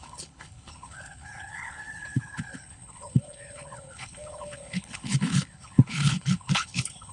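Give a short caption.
A rooster crowing and chickens clucking.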